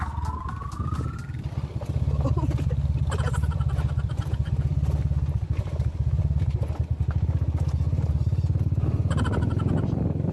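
Motorcycle engine running while riding along a rough dirt road, its exhaust pulsing steadily; it gets louder about one and a half seconds in.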